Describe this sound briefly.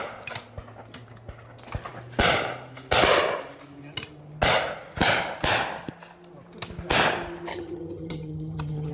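Shotguns firing at driven clay targets: about twenty sharp shots in quick pairs and bursts, some loud and close, others fainter from farther off, with lulls between flushes.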